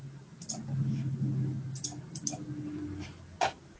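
Several short, sharp clicks, the loudest one shortly before the end, over a low steady hum that fades out about three seconds in.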